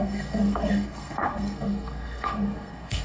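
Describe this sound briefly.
Wooden rolling pin working very stiff baklava dough by hand.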